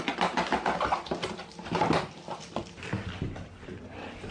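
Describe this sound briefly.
A cardboard box being cut open.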